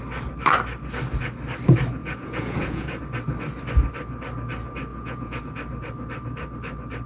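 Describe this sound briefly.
A Jindo mix dog panting steadily with its mouth open and tongue out, cooling down after a walk.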